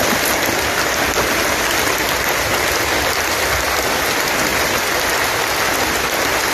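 Steady hiss of water outdoors at night, with a few faint clicks, one about a second in.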